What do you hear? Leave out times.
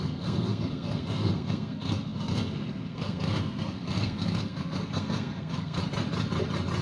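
Custom chopper motorcycle's engine running as the bike is ridden slowly up onto a trailer.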